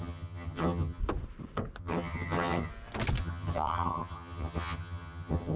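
Car door being opened: a series of sharp clicks and knocks from the handle and latch, and a thunk as the door swings open.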